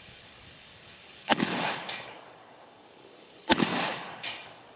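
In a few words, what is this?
shotgun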